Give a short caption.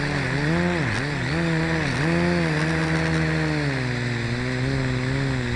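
Blade mQX micro quadcopter's four electric motors and propellers running, heard from a camera riding on the craft.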